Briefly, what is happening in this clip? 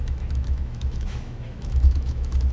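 Typing on a computer keyboard in quick bursts of keystrokes.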